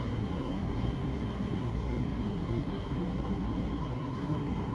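EMU3000 electric multiple unit pulling out of the platform and moving away: a steady rumble of wheels on rails, with faint steady high tones above it.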